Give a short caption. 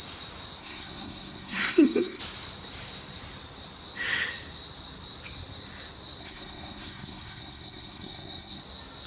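A chorus of night insects chirping in a steady, unbroken high-pitched trill.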